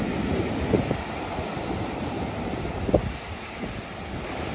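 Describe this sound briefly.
Ocean surf breaking and washing up a sandy beach in a steady wash. A few gusts of wind hit the microphone.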